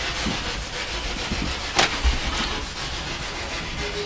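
Steady hiss with a few soft low bumps and one sharp click about one and a half seconds in.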